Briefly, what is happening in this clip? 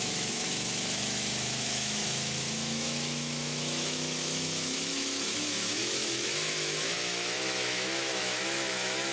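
Pulling vehicle's engine at full throttle under load, its pitch climbing steadily and wavering near the top.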